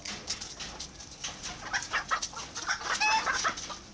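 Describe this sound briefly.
Backyard chickens clucking.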